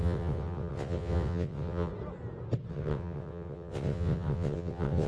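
Large aerial firework shells bursting in quick succession: a continuous low rumble of booms with sharp cracks standing out about once a second.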